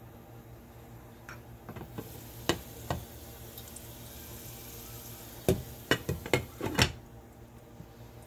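Avocado oil and popcorn kernels sizzling in a saucepan. The hiss gets louder for a few seconds while the glass lid is lifted off. Two sharp clicks come about two and a half seconds in, and a quick run of louder clicks and taps comes near the end of the open spell.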